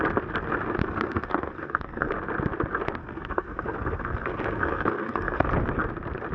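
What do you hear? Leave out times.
Heavy rain pelting a vehicle's windshield and roof, heard from inside the cabin as a dense steady patter of countless drop impacts.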